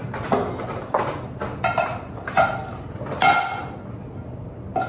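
Cookware being knocked while cooking: a series of sharp knocks with a short metallic ring, roughly one every half second to second. The loudest comes about three and a half seconds in, followed by a short lull and one more knock near the end.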